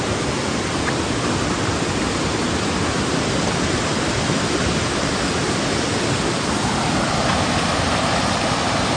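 Clear mountain river rushing through rapids and around large boulders: a steady, even rush of water.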